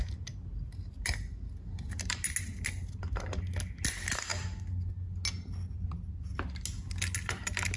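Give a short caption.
Locking pliers clicking, rattling and scraping on a drilled-out, collapsed broken exhaust manifold bolt as it is worked loose from the cylinder head: many sharp metal clicks.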